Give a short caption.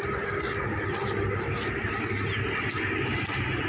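Outdoor morning ambience: a steady background chorus of bird calls, with some lower honking calls and faint regular clicks.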